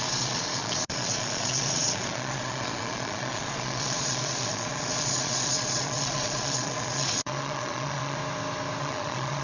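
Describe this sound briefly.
Oxygen facial machine's handheld applicator spraying pressurized oxygen and serum onto the skin: a hiss that comes and goes in spurts over a steady machine hum.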